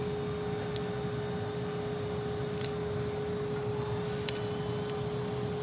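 StripMeister E250 electric wire stripping machine running with a steady motor hum and one steady tone, as 18 gauge stranded copper wire is fed through it. A few faint clicks.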